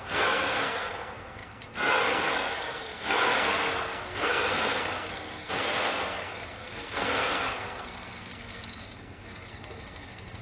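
A power tool run in six short bursts, each about a second long, starting sharply and tailing off, over a steady low hum.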